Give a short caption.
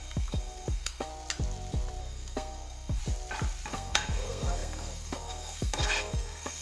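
Perforated metal skimmer stirring and scraping jackfruit pulp and fried onions around a nonstick kadai, with the food sizzling in hot oil. There are scrapes against the pan throughout.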